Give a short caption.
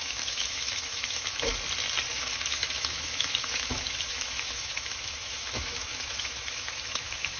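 Sliced onions sizzling steadily in hot mustard oil in a pot, the sizzle easing slightly over time, with a few scattered knocks of a utensil stirring them.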